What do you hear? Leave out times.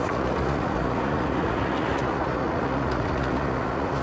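A car driving through city traffic: steady engine and road noise, with a few short clicks along the way.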